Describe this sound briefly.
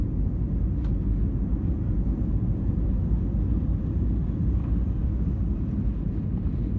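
Airbus A321 landing, heard inside the cabin: a steady low rumble of engines, airflow and wheels.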